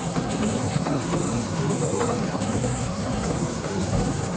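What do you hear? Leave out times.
Lollipop wrapping machine running.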